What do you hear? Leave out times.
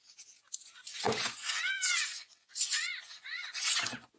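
Tiny kitten mewing in several short, high cries over the rustling and scraping of paper and cardboard as it scrambles in a box.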